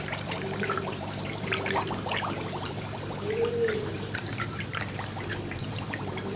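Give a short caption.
Aquarium water trickling and bubbling from the tank's filter or air outlet, a continuous splashing with small bubbly clicks over a steady low hum.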